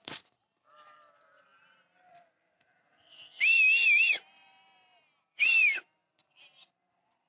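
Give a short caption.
Sheep bleating.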